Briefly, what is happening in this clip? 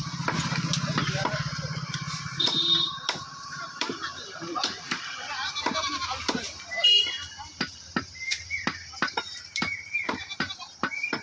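Cleavers chopping goat meat on wooden log chopping blocks.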